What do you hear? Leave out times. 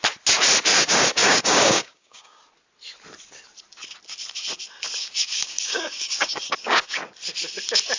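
Handling noise on a pocket camcorder's built-in microphone.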